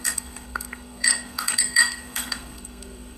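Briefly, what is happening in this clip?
Metal spoon clinking and scraping against a small china bowl while knocking mustard-seed paste out into a mixing bowl.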